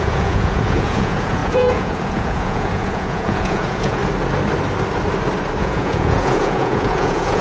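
Heavy rain drumming on a moving Honda Amaze and tyres hissing on the flooded road, heard as a steady dense wash from inside the cabin. A short beep sounds about one and a half seconds in.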